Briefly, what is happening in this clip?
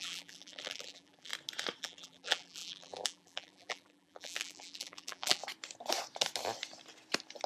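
A sheet of origami paper being folded and creased by hand: on-and-off crinkling and rustling, with many short clicks as the folds are pressed down.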